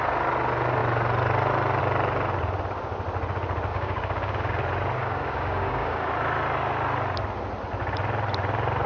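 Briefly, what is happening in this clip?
Kawasaki KLR650's single-cylinder four-stroke engine heard from a distance as the dual-sport bike is ridden through deep snow, its revs rising and falling in several surges as the throttle is worked.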